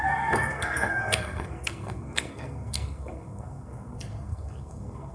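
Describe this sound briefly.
Close-miked eating sounds: wet chewing, lip smacks and small clicks while rice and chicken curry are eaten by hand.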